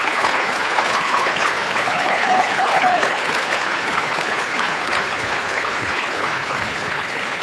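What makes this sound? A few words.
crowd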